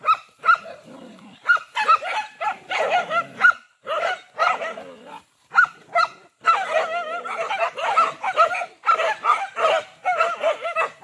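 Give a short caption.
A pack of dogs barking in a nonstop, overlapping chorus, several at once, with only brief pauses: agitated barking at a python they have surrounded.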